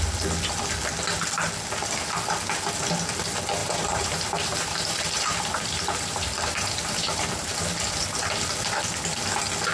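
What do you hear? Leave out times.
Eggs frying in a nonstick frying pan: a steady sizzle with scattered small crackles and pops.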